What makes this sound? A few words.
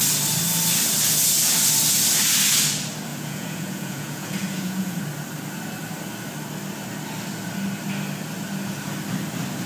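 hiss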